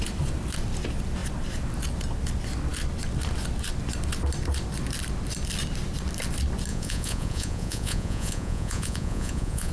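Thai green chilies being cut up: a run of small, crisp, irregular cutting clicks, several a second.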